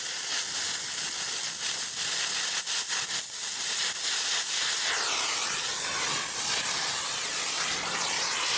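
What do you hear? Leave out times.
Gas torch flame hissing steadily as it heats a copper transmission line's flange to flow silver solder.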